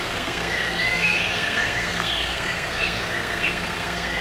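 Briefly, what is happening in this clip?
Songbirds chirping and singing over a steady, low engine hum.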